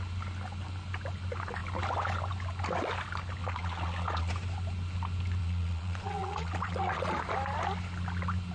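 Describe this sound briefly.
Bare feet and hands wading and stirring in shallow muddy water, with irregular splashes and squelches.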